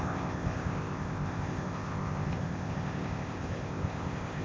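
Diesel bus engine running close by: a steady low drone over a general traffic rumble, getting somewhat louder about halfway through.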